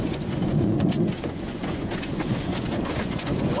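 Heavy rain and wind beating on a car, a loud steady rush with scattered sharp ticks of drops striking the windshield and body, from inside the vehicle.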